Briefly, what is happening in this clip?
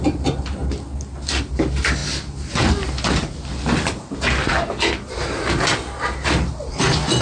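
Irregular light knocks, clicks and short scrapes of hand work, over a low steady hum.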